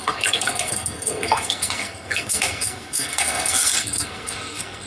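A steel spoon scraping and tapping against a steel mesh strainer as amla pulp is pressed out: faint, scattered light clicks and scrapes that stop about four seconds in.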